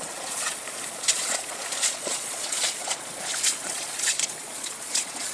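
Irregular splashing in shallow creek water as a hooked catfish thrashes at the surface while it is reeled in, mixed with steps of rubber boots through the shallows.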